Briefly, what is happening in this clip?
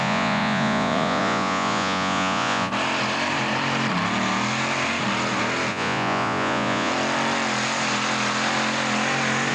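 Modified pulling tractor's engine running hard at high revs under full load as it drags the weight sled.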